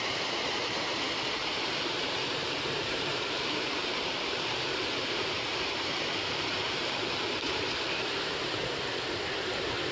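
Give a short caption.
Steady rush of flowing river water.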